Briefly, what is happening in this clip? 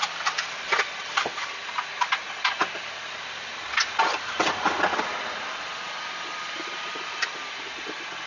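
Hard 3D-printed plastic parts being handled, clicking and knocking against each other and the tabletop in irregular taps.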